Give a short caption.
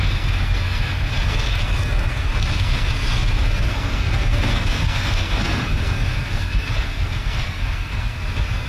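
Motorcycle riding at a steady cruising speed: engine and road noise.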